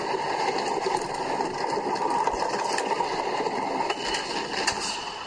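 Megafobia wooden roller coaster train running fast along its wooden track: a steady rushing rumble with scattered small clacks, easing off slightly near the end.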